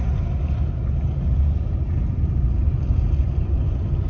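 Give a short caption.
A car driving at road speed: a steady, low rumble of tyre and engine noise heard inside the cabin.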